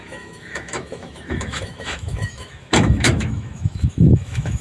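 Metal clanks and knocks from tools working on a truck's differential pinion flange, where the pinion nut was found loose. It is quiet at first; about three seconds in come a couple of sharp metallic clinks, then several heavier, duller knocks.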